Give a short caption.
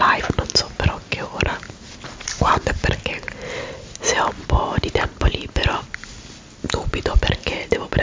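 A woman whispering close to the microphone, mixed with frequent sharp clicks and scratchy rubbing as a makeup brush and a small tube are worked against the microphone grille.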